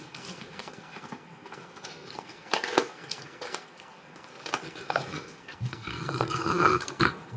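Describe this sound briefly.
Saint Bernard eating raw meat and bone from a steel bowl: irregular wet chewing, smacking and crunching, in busy stretches with short pauses.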